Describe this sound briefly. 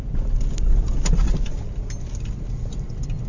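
Car driving, heard from inside the cabin.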